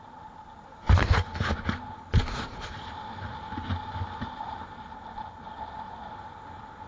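Sharp knocks and rattling as the e-bike and its trailer jolt over bumps: a loud run of several knocks about half a second in, and a shorter run a second and a half later. A steady faint whine and road noise run underneath.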